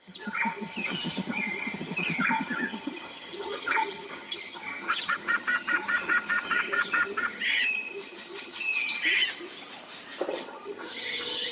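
Forest ambience of many birds calling: scattered chirps and whistles, with a quick run of evenly repeated notes, about six a second, in the middle, over a steady high-pitched hum. It fades in at the start and fades out near the end.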